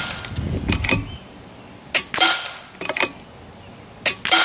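Three shots from a Kalibrgun Cricket 2 Tactical .22 PCP air rifle, about two seconds apart, each a sharp crack with a short hissing tail, with faint clicks between them.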